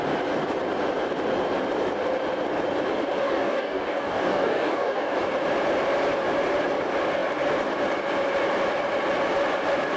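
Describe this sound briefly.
Metrowagonmash 81-717.6/714.6 metro train running between stations, heard from inside the car by the doors: a steady running noise with a whine held on one pitch over it.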